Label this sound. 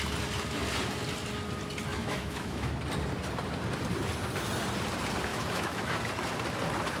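metal shredder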